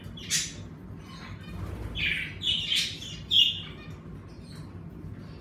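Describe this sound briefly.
A flock of budgerigars chirping and squawking in short clusters of high chatter with brief pauses between, over a faint steady hum.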